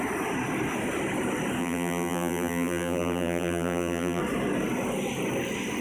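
Dog food extrusion production line running: a steady, loud machine drone with a faint low hum.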